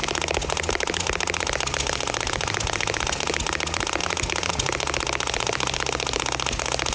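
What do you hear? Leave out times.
Classic Army six-barrel airsoft minigun firing one long continuous full-auto stream of BBs, a dense, even rattle of shots over a steady low hum from the barrel-spinning motor.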